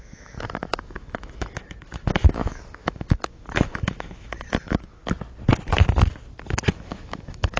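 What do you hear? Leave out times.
Handling noise from a handheld camera being swung about: irregular clicks, knocks and rustling as fingers and clothing rub against the microphone.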